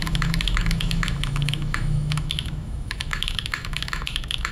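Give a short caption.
Steady fast typing on a gasket-mounted TYP 65+ mechanical keyboard with lubed Gateron Pure Berry switches, a carbon fiber plate and GMK keycaps: a dense stream of key clacks.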